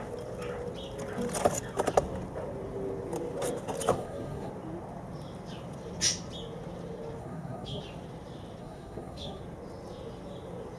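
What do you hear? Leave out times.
Young white doves in a wire cage, with several bursts of rapid wing fluttering and feather rustling.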